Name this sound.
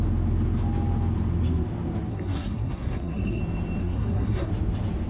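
bus engine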